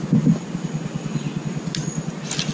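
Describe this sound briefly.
Steady high-pitched insect drone from the riverside forest, with sharp clicks and knocks from a rod and baitcasting reel being handled in the boat, and three short, steady higher tones.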